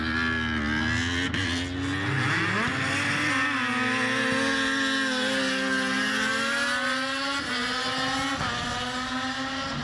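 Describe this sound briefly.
Several 800 cc MotoGP racing motorcycles passing at high revs, their engine notes overlapping.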